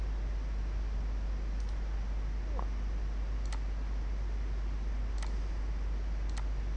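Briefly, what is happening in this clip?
Computer mouse clicks.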